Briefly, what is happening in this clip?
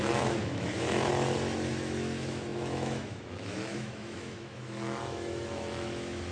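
Hot rod engine held at high revs during a burnout, its rear tyres spinning on the concrete floor.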